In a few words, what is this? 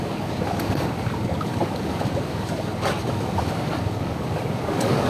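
ocean waves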